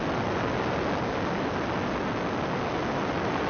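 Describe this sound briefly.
Steady in-flight noise of an Airborne weight-shift microlight trike: engine and propeller drone blended with airflow rushing over the wing-mounted microphone into one constant rush.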